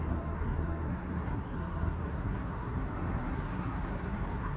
Soundscapes > Urban
Giao Thông Trước Cổng Khu Công Nhiêp Bình Hòa - Trafic sound - 2026.01.11 08:19
Trafic sound front of Khu Công Nghiệp Bình Hòa. Record use iPhone 7 Plus smart phone 2026.01.11 08:19.